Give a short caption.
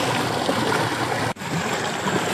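Muddy water of a small stream rushing steadily over a low drop.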